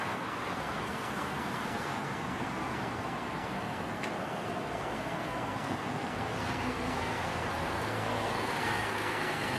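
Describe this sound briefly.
Road traffic and city bus engines running.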